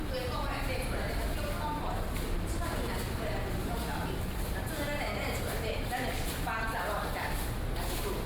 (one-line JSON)
{"title": "Gongkou St., Banqiao Dist. - Walking in a small alley", "date": "2012-06-17 07:33:00", "description": "Walking in a small alley\nBinaural recordings\nZoom H4n + Soundman OKM II", "latitude": "25.01", "longitude": "121.46", "altitude": "18", "timezone": "Asia/Taipei"}